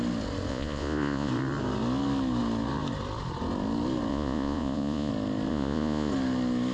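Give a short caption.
Off-road racing engine revving up and down over and over as the throttle is opened and closed along the trail.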